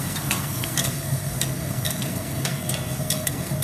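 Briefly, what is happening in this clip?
Chicken and vegetables sizzling on a steel teppan griddle, with metal spatulas clicking and scraping on the steel as the food is stirred and chopped.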